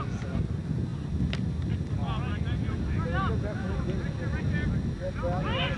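Distant, indistinct shouting from rugby players and spectators over a steady low rumble of wind on the camcorder microphone, with a single sharp click a little under one and a half seconds in.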